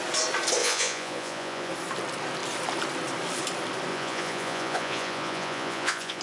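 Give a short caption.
A big aluminium pot of broth with carrots and onions at a rolling boil on the stove, a steady bubbling hiss.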